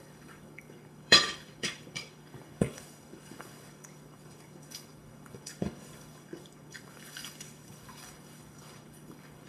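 A toddler eating macaroni with her fingers from a bowl on a high-chair tray: a few short knocks and clicks of hand and bowl against the tray, the loudest about a second in and another about five and a half seconds in, with soft chewing and squishing between. A faint steady hum runs underneath.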